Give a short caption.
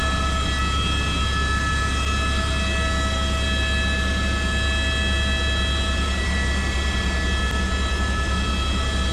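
Helicopter cabin noise.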